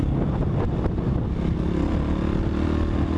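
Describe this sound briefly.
Dirt bike engine running at riding speed, its pitch rising and falling as the throttle changes.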